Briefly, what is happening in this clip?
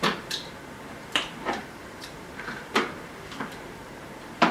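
Snow crab leg shells cracking and snapping as they are broken apart by hand: a series of sharp, irregular cracks.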